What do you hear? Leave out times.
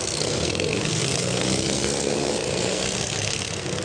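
Several racing lawn tractors' small engines running together as they lap the track. The engine pitch rises and falls as the machines pass by.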